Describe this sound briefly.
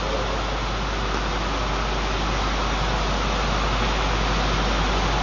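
Table tennis rallies: a celluloid-type ball clacking off rubber-faced rackets and bouncing on the table in scattered groups of hits that ring briefly in the hall, over a steady low hum.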